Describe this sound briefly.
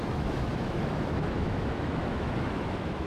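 Ocean surf rushing against the rocks, with wind buffeting the microphone.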